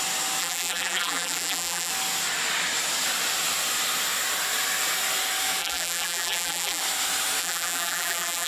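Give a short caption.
Karcher WD 3 wet-and-dry vacuum cleaner running steadily, its suction making a constant rushing hiss.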